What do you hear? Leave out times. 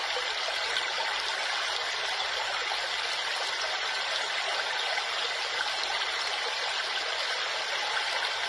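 Waterfall: a steady, unbroken rush of falling water, hissy and bright with little low rumble.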